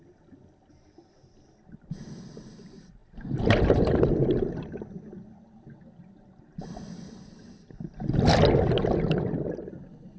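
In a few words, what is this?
scuba regulator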